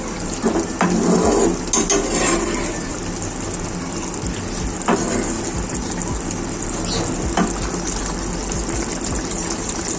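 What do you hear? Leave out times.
Potato curry sauce bubbling and sizzling in a frying pan.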